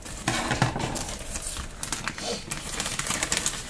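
Paper seed packets rustling and crinkling as they are handled and unfolded by hand.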